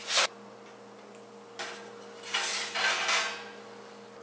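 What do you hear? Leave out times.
Pizza stones scraping and clanking against the metal oven rack as baked loaves are pulled out of the oven.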